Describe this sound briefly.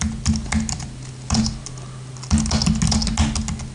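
Typing on a computer keyboard.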